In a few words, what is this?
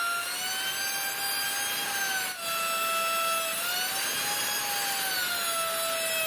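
power tool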